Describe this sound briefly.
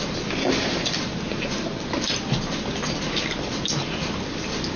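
People eating at a table.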